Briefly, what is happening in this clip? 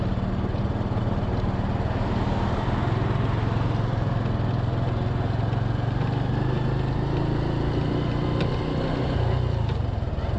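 Motorcycle engine running steadily while riding through city traffic, with wind noise on the microphone.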